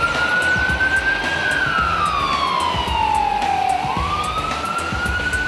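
Fire engine siren sounding a wail: a quick rise to a high pitch that holds, then a slow fall over a few seconds, and a second rise about two-thirds of the way in.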